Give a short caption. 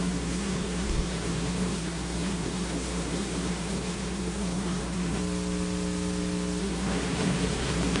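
Steady electrical mains hum with a faint hiss on an old videotape's audio track.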